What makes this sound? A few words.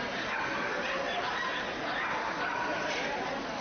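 dog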